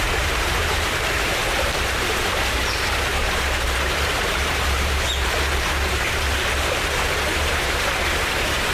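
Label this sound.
wading water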